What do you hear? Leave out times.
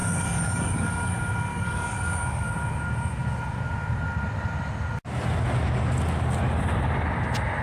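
Freight train rolling past: a loud, steady low rumble of locomotives and cars that slowly fades, with faint thin squeals of wheels on the rails.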